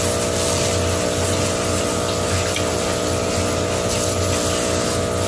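Steady machine hum made of several even tones, with a few faint ticks about halfway through.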